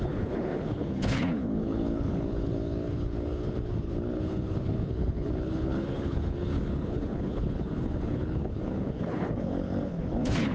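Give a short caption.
Yamaha enduro dirt bike's engine running under way, rising and falling in pitch as it is ridden through the gears.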